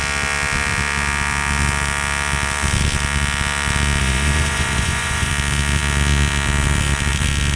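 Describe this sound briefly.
AC TIG welding arc on 1/8-inch aluminium from a YesWelder TIG 250P, buzzing steadily at about 125 to 135 amps while filler rod is fed into the puddle.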